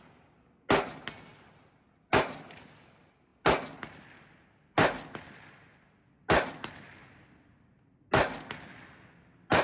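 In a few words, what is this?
rifle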